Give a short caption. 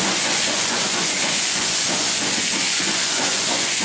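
GWR steam locomotive working hard, heard from an open carriage window behind it: fast exhaust beats over a steady hiss of steam.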